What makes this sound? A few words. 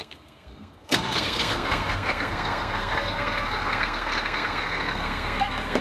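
diesel engine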